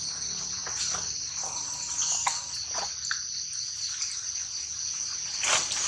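Steady high-pitched chorus of insects, with a few faint, brief sounds and a louder short one near the end.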